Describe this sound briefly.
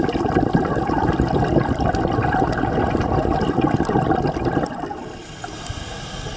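Scuba diver breathing through a regulator underwater.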